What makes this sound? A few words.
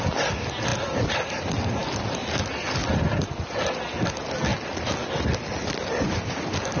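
horse hooves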